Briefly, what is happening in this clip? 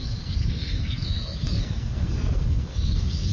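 Low wind rumble on the microphone, with a small bird chirping in runs of quick, rapidly repeated notes.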